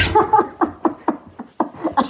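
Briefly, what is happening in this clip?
Laughter.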